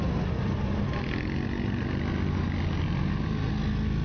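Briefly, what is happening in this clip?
Can-Am G2 ATV engine running under load while riding.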